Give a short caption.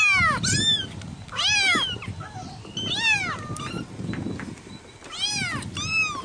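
Persian kittens meowing repeatedly in short, high-pitched calls that rise and fall, calling for their mother.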